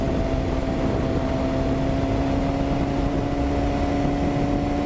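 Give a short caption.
BMW S1000RR's inline-four engine running at a steady cruise, its note creeping slowly up in pitch, under heavy wind rush on the helmet microphone.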